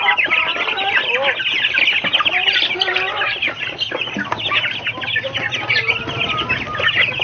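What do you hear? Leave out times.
A flock of Barred Plymouth Rock chickens and their growing chicks clucking and chirping continuously as they crowd the feed trays, with wings flapping now and then.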